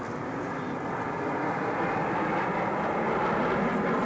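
Jet engine noise of Aermacchi MB-339 jets flying over in formation: a steady rushing sound that grows louder over the first two seconds, then holds.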